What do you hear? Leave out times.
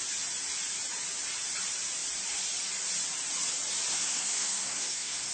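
Hand-held hose spray nozzle hissing steadily as a fine water jet washes the excess ink and oil off a gum-oil print plate in a steel sink.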